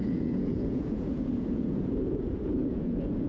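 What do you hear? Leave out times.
On-ride sound of a roller coaster: the steady rumble of the train on its track mixed with wind rushing past the microphone.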